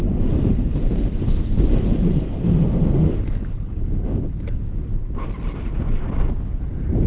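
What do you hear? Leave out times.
Wind buffeting an action camera's microphone during a tandem paraglider flight: a loud, uneven low rumble that swells and eases throughout.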